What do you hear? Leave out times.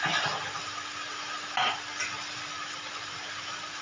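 Pot of besan-and-curd kadhi heating on the stove with a faint steady hiss and a low hum.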